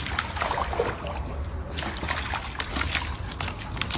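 A puppy's paws splashing in shallow water on a pool step, with trickling water and many small sharp splashes.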